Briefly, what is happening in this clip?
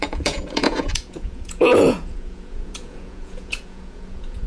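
Close-up chewing of juicy watermelon: wet mouth clicks and smacks.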